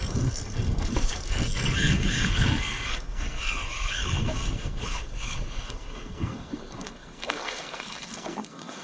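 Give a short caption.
Spinning reel being cranked against a hooked fish, with a high wavering whine over heavy wind buffeting the microphone.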